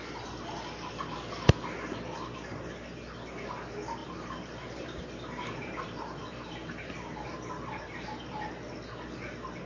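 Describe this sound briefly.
Volume Lighting Minster ceiling fan running faintly and steadily.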